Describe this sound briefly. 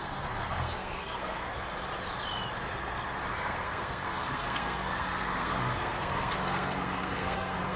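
Steam locomotive moving slowly, a steady hiss of steam over a low rumble.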